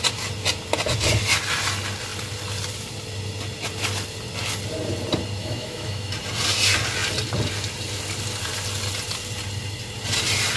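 Wooden spatula stirring sugar-coated peanuts in a frying pan, the nuts rattling and scraping against the pan in irregular small clicks with a faint sizzle, and a few louder scraping passes about six and a half seconds in and near the end. This is the stage where the loose crystallized sugar is being worked onto the nuts, near the end of cooking.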